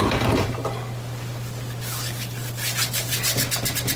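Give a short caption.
Hands and sculpting tools working polymer clay: soft rubbing and scraping in several stretches.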